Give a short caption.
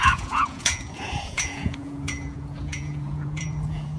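A dog barking.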